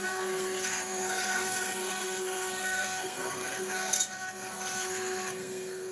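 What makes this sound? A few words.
router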